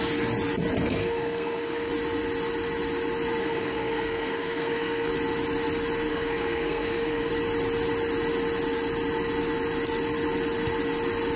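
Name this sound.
electric motor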